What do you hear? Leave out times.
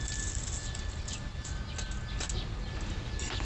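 Fine sandy soil pattering and trickling as it is tipped from a metal garden trowel onto seeded plastic cups, with the trowel scraping in the soil.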